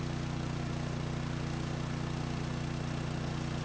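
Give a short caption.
Woodland Mills HM126 portable band sawmill's 14 hp gasoline engine running under load as the band blade cuts through a cedar log.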